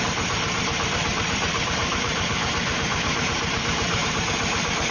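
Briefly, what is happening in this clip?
Small engine-driven portable water pump running steadily at constant speed, with a fast, even engine beat.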